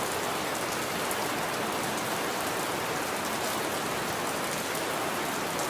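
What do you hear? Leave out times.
Steady rain on a window, an even hiss of rainfall with many fine drop ticks scattered through it.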